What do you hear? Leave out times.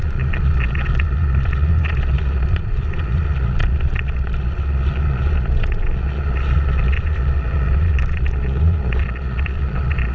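Wind buffeting the microphone of a camera on a bicycle at racing speed: a loud, steady low rumble mixed with tyre and road noise, with many small clicks and rattles.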